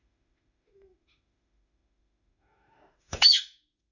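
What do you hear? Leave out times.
Indian ringneck parakeet calling.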